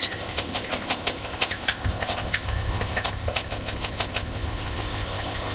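Isuzu 6BG1T inline-six turbo-diesel running, with a sharp knock repeating several times a second over the engine's steady drone. The engine grows a little louder about one and a half seconds in. The owner takes the knock for a problem with one of the pistons, maybe a cracked piston skirt.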